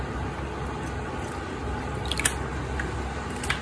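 Water poured from a plastic jug through a funnel into a plastic bottle, a soft steady trickle, with a few light clicks of plastic handling in the second half.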